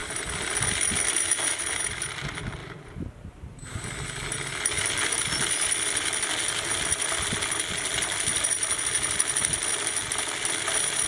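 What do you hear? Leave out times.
Small brushless outrunner motor driving a homemade gear reduction, running with a steady high whine over a fast gear rattle.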